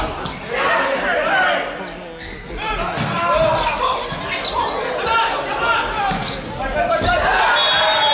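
A volleyball rally in an indoor arena: several sharp smacks of hands striking the ball (serve, passes, set, spike), with shouting voices throughout and the reverberation of a large hall.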